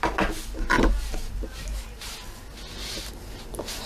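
Hands handling tarot cards and small objects on a wooden tabletop: a few sharp taps and clacks in the first second or so, then quieter handling noise.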